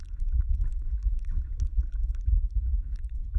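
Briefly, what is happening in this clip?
Underwater sound picked up by a camera in its housing.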